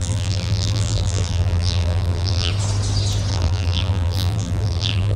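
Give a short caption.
Small birds chirping in quick, scattered calls, over a steady low hum.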